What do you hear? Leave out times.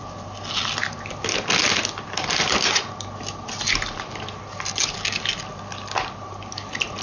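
Plastic freezer bag crinkling and rustling in irregular bursts as marinated steaks are put into it.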